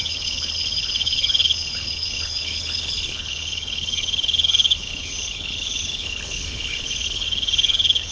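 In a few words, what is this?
cricket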